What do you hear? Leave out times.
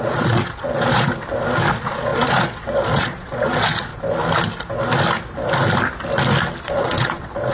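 Brastemp Ative! 11 kg top-load washing machine agitating a load in soapy, foamy water with its lid open.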